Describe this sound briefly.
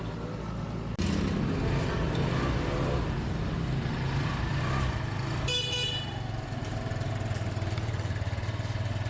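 New motor scooter's small engine running at idle.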